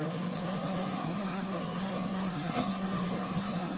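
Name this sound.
wood chipper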